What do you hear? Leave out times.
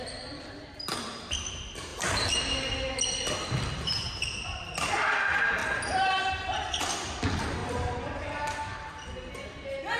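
Badminton rallies in a large, echoing gymnasium: repeated sharp cracks of rackets hitting shuttlecocks from several courts, with short high squeaks of indoor court shoes on the wooden floor and voices in the background.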